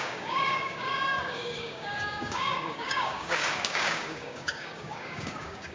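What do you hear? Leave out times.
A badminton rally with sharp racket strikes on the shuttlecock.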